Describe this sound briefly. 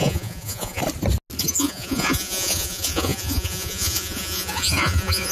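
Troop of rhesus macaques foraging for scattered grain on gravelly ground: scuffing and rustling as they pick at the dirt and move about.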